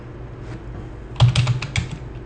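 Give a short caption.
Keys typed on a computer keyboard.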